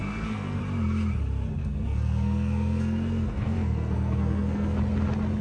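A car's engine under full throttle from a standstill, its pitch climbing and dropping several times as the freshly installed automatic transmission and torque converter shift up, then holding a steady high note.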